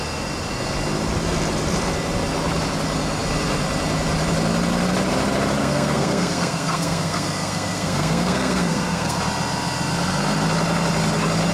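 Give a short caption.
A custom rock-crawler buggy's engine revving up and down in repeated bursts under load as it crawls up a steep rock face.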